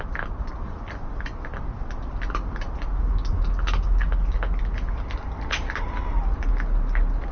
10.14pm on a breezy evening. A fox is munching bones I have put on the wooden deck for him. Owls call and an apple falls hitting the wheelbarrow. A jet flies over.
MixPre 6 II with 2 Sennheiser MKH 8020s
West Midlands, England, United Kingdom, 23 August 2021